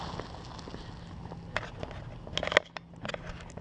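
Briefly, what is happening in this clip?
Footsteps on a concrete driveway with irregular clicks and knocks.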